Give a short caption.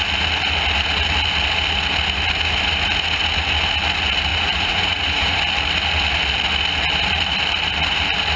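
Loud, steady wind rush on a camera mounted outside a high-wing light aircraft in cruising flight, over the even drone of its piston engine.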